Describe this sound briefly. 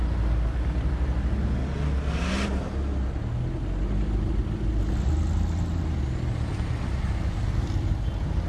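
Engine of a lifted 4x4 working slowly through a deep mud hole, its revs rising and falling repeatedly under load as the wheels climb and drop.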